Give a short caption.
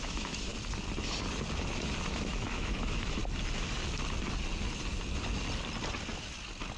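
Nukeproof Mega full-suspension mountain bike descending a dirt forest trail: tyres rolling over the dirt with a low rumble of wind on the microphone, and frequent sharp clicks and knocks from the bike rattling over roots and bumps.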